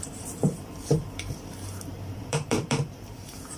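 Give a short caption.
Spatula stirring thick chocolate batter in a stainless steel bowl: irregular scrapes and light knocks against the metal, coming in clusters, over a low steady hum.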